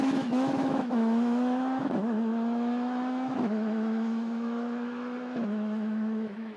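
Škoda Fabia S2000 rally car's engine accelerating away hard, its pitch climbing and then dropping at several quick upshifts, fading steadily into the distance.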